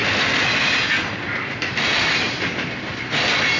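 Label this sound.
freight train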